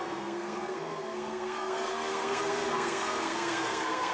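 Two Super Stock drag racing cars launching off the starting line and accelerating hard at full throttle. The engine pitch climbs and drops back at gear shifts about half a second in and again about two and a half seconds in, and the sound is loudest in the middle.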